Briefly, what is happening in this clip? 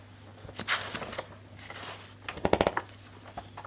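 Pages of a large picture book being handled and turned: soft paper rustles.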